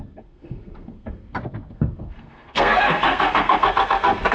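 A 12-valve Cummins 5.9 L inline-six diesel cranked on its starter, a fast even chugging that starts suddenly about three-quarters of the way through, after a few faint knocks. The injection lines are cracked at the injection pump to bleed air from a fuel system that has sat for years.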